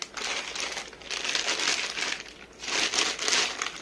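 Clear plastic packaging bag crinkling in about three bursts, each roughly a second long, as hands unwrap a laptop power adapter from it.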